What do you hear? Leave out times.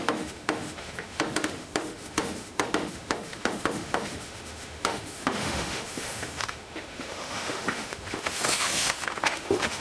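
Chalk on a blackboard: a quick run of sharp taps and scratchy strokes as symbols are written.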